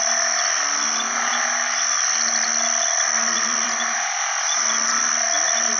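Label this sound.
frog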